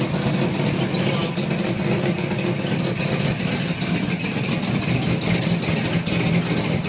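LS V8 engine in a Chevrolet Caprice box-body idling steadily: a low, even hum with a fast ticking over it. The car has an exhaust leak, which the owner says makes it run a little loud.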